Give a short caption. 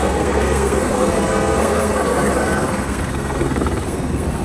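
Light helicopter flying low over a helipad.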